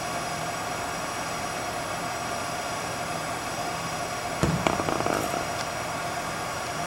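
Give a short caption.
Steady hum and hiss of an indoor arena's air handling.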